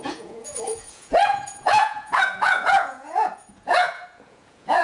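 A small dog barking: a quick, uneven run of about seven short, high-pitched barks starting about a second in, with a brief pause before the last.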